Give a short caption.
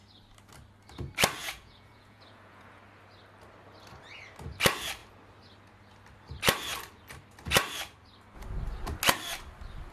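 HiKOKI 36V metal connector nailer firing nails through galvanised steel hurricane-tie brackets into timber joists.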